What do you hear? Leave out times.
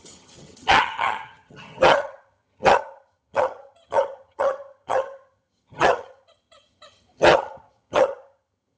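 Dogs barking in excited play: about twenty short, sharp barks at irregular intervals.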